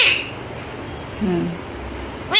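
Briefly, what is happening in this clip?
Male rose-ringed (Indian ringneck) parakeet calling out for its owner with three loud calls, each rising and falling in pitch.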